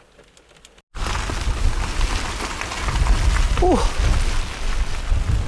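Heavy rain with wind gusting on the microphone: a loud, steady rush with deep, uneven rumbling underneath. It starts abruptly about a second in, after a near-quiet moment inside the car.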